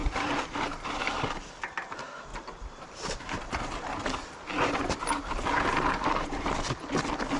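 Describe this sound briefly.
Silverback Stride SX 29 hardtail mountain bike ridden over a rough dirt trail: a dense, irregular clatter and rattle of the bike over bumps, over a steady rush of tyre noise, louder in patches.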